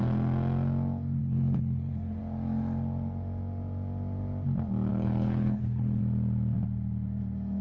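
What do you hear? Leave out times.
Yamaha MT-07's parallel-twin engine through an Akrapovic titanium exhaust, heard on the move, its pitch dipping and rising as the throttle is worked. It gives two brief, louder surges of acceleration.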